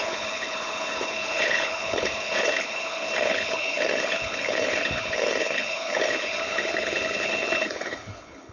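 Electric hand mixer running on low with its beaters whisking egg whites in a bowl, the sound swelling and fading about every half second. The motor winds down and stops about eight seconds in, followed by a single click near the end.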